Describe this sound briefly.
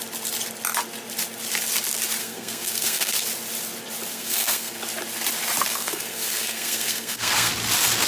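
Plastic bubble wrap crinkling and rustling as it is cut with scissors and pulled off a cardboard box, in irregular crackly bursts.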